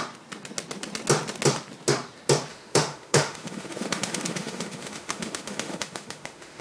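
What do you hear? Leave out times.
Flock of pigeons cooing, with repeated bursts of wings flapping and clattering.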